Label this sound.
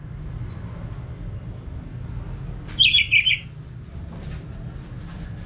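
thrush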